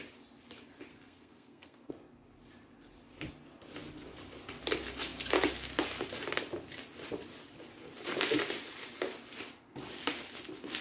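Plastic bubble wrap crinkling and rustling as it is handled and pulled open. The first few seconds hold only faint handling with a few clicks, then louder bursts of crinkling come about halfway in and again near the end.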